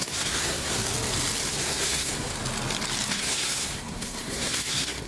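Traxxas TRX-4 Sport 1/10-scale RC crawler driving through dry leaves and brush: its tyres crunch through the litter while the electric motor and gears whine, rising and falling with the throttle. A sharp knock near the end.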